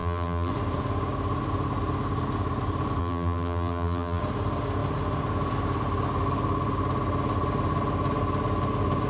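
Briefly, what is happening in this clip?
A workshop machine's electric motor running steadily, a steady whine over a fast, low pulsing.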